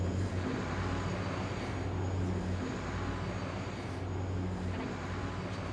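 A steady low engine hum with a wash of street noise.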